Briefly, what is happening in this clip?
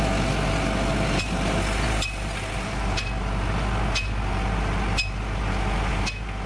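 A heavy machine's engine running steadily, with irregular knocks now and then.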